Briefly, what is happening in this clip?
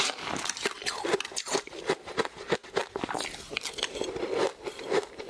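Continuous crunching and crackling of mouthfuls of soft powdery ice coated in matcha being bitten and chewed, spoonful after spoonful, with many small crackles running together.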